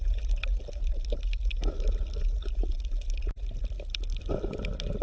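Running, bubbling water with irregular small drips and splashes over a steady low hum.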